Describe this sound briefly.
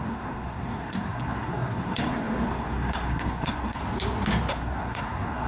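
A series of sharp clicks.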